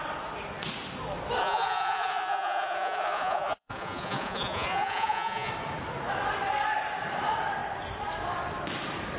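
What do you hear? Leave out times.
Volleyball rally in a large gym: the ball struck in passes, sets and spikes with sharp smacks that echo through the hall, under players' shouts and calls.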